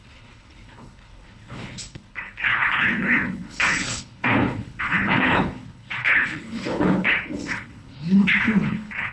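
A run of irregular knocks and thuds starting about two and a half seconds in, with some low voices among them.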